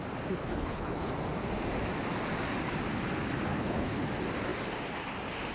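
Ocean surf washing in and fizzing over shallow sand, a steady rush with wind buffeting the microphone.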